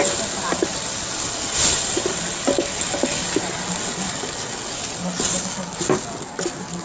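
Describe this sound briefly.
Curry sizzling in a stainless steel kadai, a steady hiss.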